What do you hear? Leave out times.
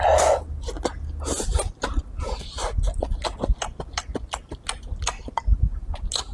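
A person chewing and biting mouthfuls of rice, braised pork and green peppers eaten with chopsticks. The sound is a dense, irregular run of sharp mouth and teeth clicks.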